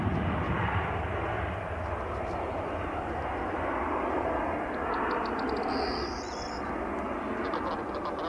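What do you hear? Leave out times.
A Dassault Falcon 900EX's three Honeywell TFE731-60 turbofans spool up to takeoff thrust.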